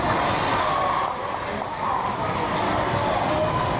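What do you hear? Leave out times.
Game sound in a large gym during a youth basketball game: the ball bouncing on the hardwood floor under a steady murmur of indistinct voices from players and spectators, echoing in the hall.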